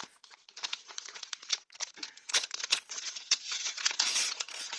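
Gift wrapping paper crinkling and crackling as a small wrapped package is unwrapped by hand, a dense run of short crackles.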